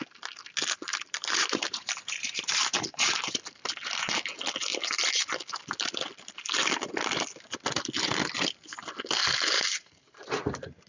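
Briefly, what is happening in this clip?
Foil trading-card pack wrappers being torn open and crumpled by hand.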